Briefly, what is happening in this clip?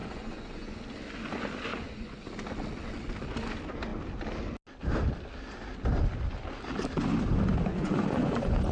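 Wind rushing over a helmet camera while mountain bike tyres roll over a dirt trail, with the bike knocking and rattling over bumps.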